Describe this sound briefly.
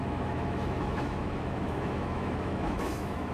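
Kumagawa Railway KT-500 diesel railcar running along the line, heard from inside the car: a steady diesel drone with scattered clicks of the wheels over rail joints.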